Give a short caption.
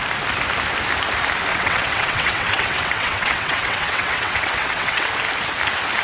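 Concert audience applauding.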